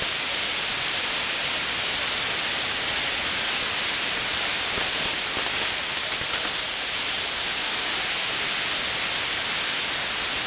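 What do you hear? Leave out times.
Spinning ground-firework wheel (a Maltese ġigġifogu).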